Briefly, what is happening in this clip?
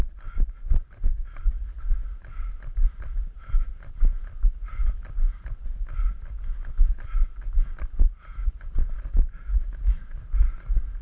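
Trail runner's footfalls jolting a body-mounted action camera.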